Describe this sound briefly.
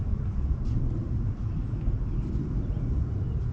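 Outdoor low rumble of wind on the microphone, with a few sharp clicks.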